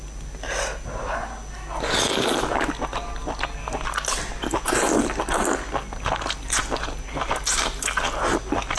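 Close-up eating sounds: slurping and wet chewing of sliced fatty beef in sesame sauce, with many small mouth clicks and the longest, loudest slurps about two and four and a half seconds in.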